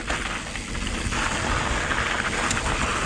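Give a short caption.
Electric mountain bike's tyres rolling and crunching over loose gravel on a trail descent: a steady rushing noise with scattered knocks from the bike over the rough ground.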